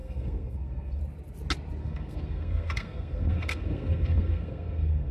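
Low engine and road rumble heard inside the cab of a GAZelle van driving along a city street, with a few sharp clicks or rattles.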